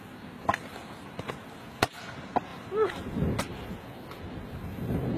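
A volleyball being struck during a beach volleyball rally: about five sharp slaps spread irregularly through the moment.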